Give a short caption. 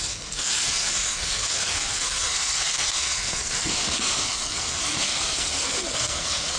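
Thin black plastic bag rustling and crinkling as it is opened by hand to take out fresh fish.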